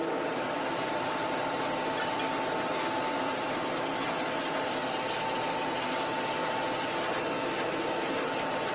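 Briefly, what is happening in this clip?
Massey Ferguson 2220 tractor running steadily under load while mowing grass, heard from inside the cab, with a steady high whine over the engine noise.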